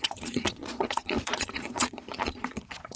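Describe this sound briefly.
Close-miked mukbang eating sounds: a man biting, crunching and chewing food in a steady, irregular run of crunches and mouth noises.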